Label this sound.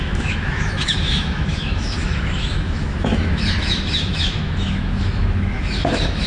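drill stamps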